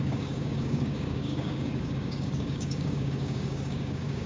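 Steady low hum of a running motor, with a faint rustle of cloth about three seconds in as fabric pieces are handled.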